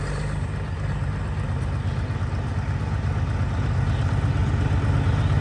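Ford TW-10 pulling tractor's diesel engine running steadily while hitched to the sled, growing slowly louder.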